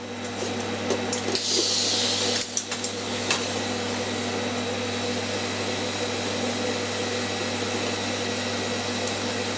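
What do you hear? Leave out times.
TIG welder running, with a steady low electrical hum.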